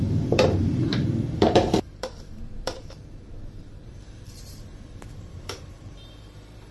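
A low rumble with a few sharp clicks that cuts off suddenly about two seconds in, then scattered light clicks and taps on a stainless steel plate as salt is added, with a brief soft hiss in the middle.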